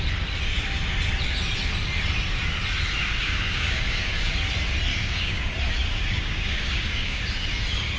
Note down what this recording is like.
06:30 Film and Television Institute, Pune, India - back garden ambience, operating artist: Sukanta Majumdar